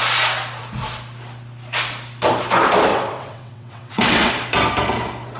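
A heavy wooden frame being shifted and set down: a series of scrapes and knocks, with the loudest thump about four seconds in.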